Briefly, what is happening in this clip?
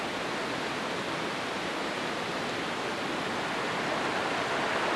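Small woodland stream rushing steadily over a low riffle of rocks.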